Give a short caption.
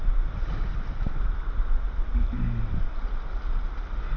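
Steady rush of shallow, muddy river rapids around a kayak, with a low rumble underneath and a few faint knocks.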